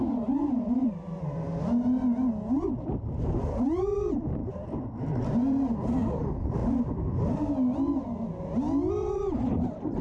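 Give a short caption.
Electric motors and propellers of an FPV drone, heard through its onboard camera.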